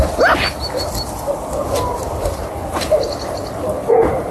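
Cane Corso puppies calling out at a kitten: a short rising yelp about half a second in and a brief bark near the end, with faint high chirps in between.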